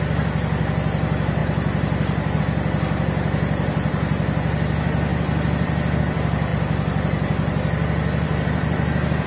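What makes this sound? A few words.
tractor engine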